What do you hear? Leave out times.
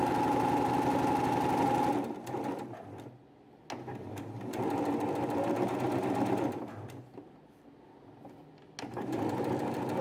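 Domestic electric sewing machine stitching a seam through fabric, running at a steady speed with a constant motor whine.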